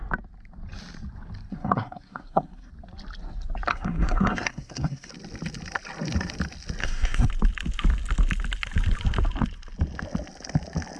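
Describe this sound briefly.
Water sloshing and gurgling around a diver's camera as it moves at the surface and under water, with many irregular small clicks and knocks.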